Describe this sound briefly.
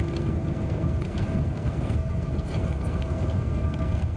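Cabin noise of a Boeing 777-200ER landing: a loud, steady roar of the engines and rushing air heard from a seat over the wing, carrying on through touchdown and the rollout with the spoilers raised.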